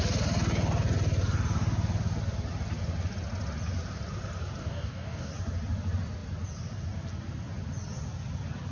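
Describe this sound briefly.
Road traffic.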